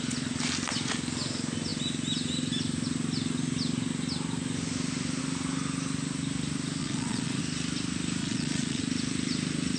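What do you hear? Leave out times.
Diesel locomotive engine running with a low, steady drone as the train approaches slowly.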